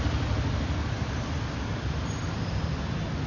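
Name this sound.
car traffic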